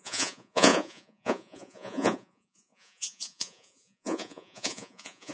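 Plastic Lego bricks clicking and clattering as they are handled and pressed onto a small model: a run of sharp clicks, with a short pause a little before the middle.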